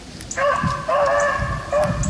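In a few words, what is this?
dog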